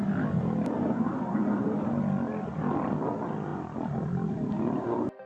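Male lions fighting, growling and roaring in dense overlapping snarls, cut off abruptly near the end.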